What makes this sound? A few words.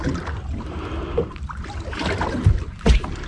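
splash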